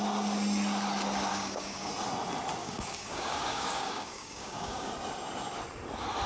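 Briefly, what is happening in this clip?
Distant motor of a radio-controlled model Su-27 jet whirring as it circles overhead, swelling and fading as it passes.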